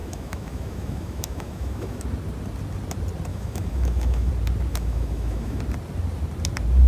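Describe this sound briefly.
A thin metal pin picking at an iPhone XR's bottom speaker holes and charging port: faint, scattered ticks and light scratches over a low rumble from handling the phone.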